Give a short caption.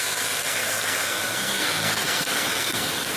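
Four-wheel-drive engines running under load as a Nissan Patrol and a Land Rover Discovery 3 crawl through deep ruts on a dirt track.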